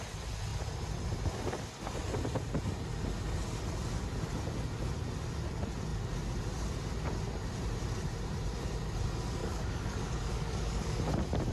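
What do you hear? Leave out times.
Cab noise inside a Peterbilt semi truck at highway speed: a steady, loud drone of engine and road with wind rushing past.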